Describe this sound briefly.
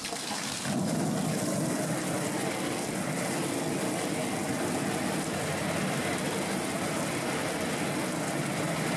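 Garden hose spraying a steady stream of water onto a vinyl projection screen.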